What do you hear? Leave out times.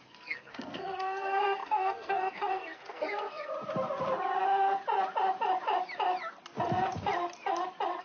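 Many hens clucking together in short, choppy calls.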